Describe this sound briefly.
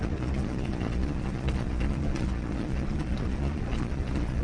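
Steady rain on a window pane: a low, even rush with many separate drops ticking sharply on the glass.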